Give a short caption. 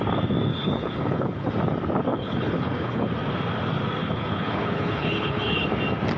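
Wind buffeting the microphone on a moving motorcycle, over the bike's running engine and tyre noise in traffic.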